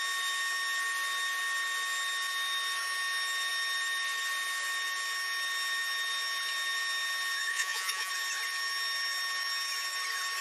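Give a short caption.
A power tool working metal, running with a steady high-pitched whine made of several fixed tones over a hiss.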